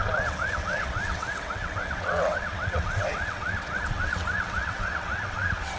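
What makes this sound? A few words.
siren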